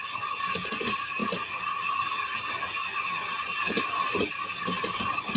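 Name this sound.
computer clicks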